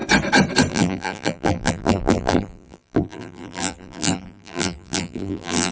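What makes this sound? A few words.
carving tool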